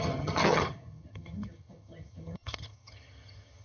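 A man's voice finishing a short phrase, then faint low murmuring, and a single sharp click a little before three seconds in.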